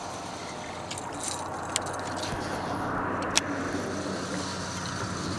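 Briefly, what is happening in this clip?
Fishing reel and line as a crankbait is reeled in to the rod tip and cast back out, with a few sharp clicks from the tackle over steady background noise.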